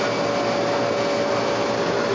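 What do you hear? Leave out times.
Steady machine whir with a constant low hum tone running through it, like a fan or air-handling unit.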